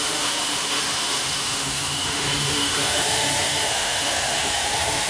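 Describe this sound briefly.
X500 quadcopter's four Sunnysky 980KV brushless motors and propellers humming steadily, with a high whine, louder as it comes in to land.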